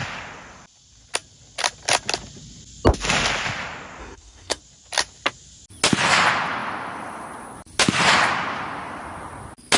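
Rifle shots from a 300 Blackout bolt-action rifle: three sharp reports about two and a half, five and a half and seven and a half seconds in, each trailing off over a second or two. Short clicks come between the shots.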